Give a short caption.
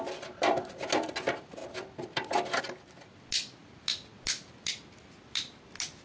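Screwdriver working rusty screws out of an old electric heater's casing, with quick scraping clicks, metal taps and knocks as parts and wire connectors are handled.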